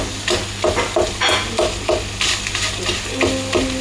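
Wooden spatula knocking and scraping on a nonstick frying pan while it mashes cooked mutton brain in hot ghee, about three short knocks a second, over a light sizzle.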